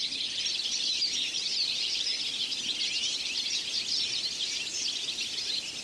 Lithuania, Kavoliai, birdie colony
little birds in the birch
7 October 2011